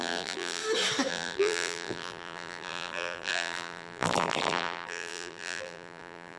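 A wooden stick, used as a prop hot iron, thrown down and clattering on a stage floor: a few sharp hits in quick succession about three and a half seconds in.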